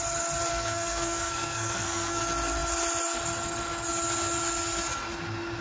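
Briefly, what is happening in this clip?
Onefinity CNC's router spindle, set to 18,000 rpm, whining steadily as a single-flute upcut spiral bit cuts 3/8-inch cast acrylic.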